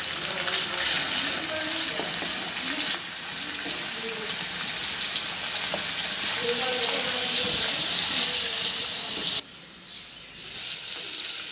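Marinated chicken pieces sizzling steadily as they shallow-fry in hot oil in a wok, being turned to brown on both sides. The sizzle drops away briefly about nine seconds in.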